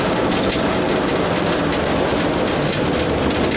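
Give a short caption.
Land Rover Series II engine and drivetrain running on the move, heard from the cab.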